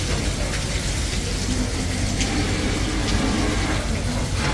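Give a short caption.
Steady rushing hiss of water from fire hoses spraying a burning building, with a few faint crackles.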